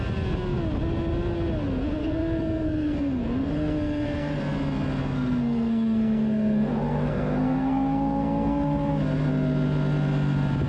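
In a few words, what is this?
motorcycle engine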